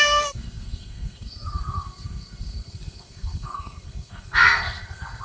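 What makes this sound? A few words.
cat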